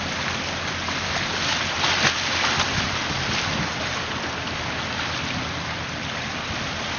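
Wind on the microphone and the wash of the sea, over the steady low drone of an RNLI all-weather lifeboat's diesel engines as it motors away.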